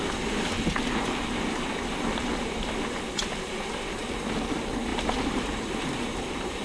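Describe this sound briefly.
Mountain bike ridden downhill over a rough dirt trail.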